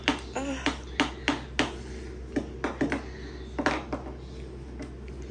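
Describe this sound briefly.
Scattered sharp clicks and light clinks of small hard objects being handled over a steady low hum.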